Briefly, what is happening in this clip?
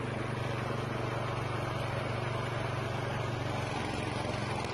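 Chicken-meat grinding machine running steadily under load as chicken fillet is pushed through it, a constant low machine hum.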